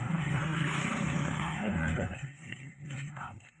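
A motor vehicle going by, its engine rumble and road noise swelling to a peak about a second in and falling away sharply a little after two seconds, with faint voices over it.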